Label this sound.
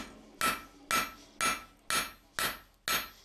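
hammer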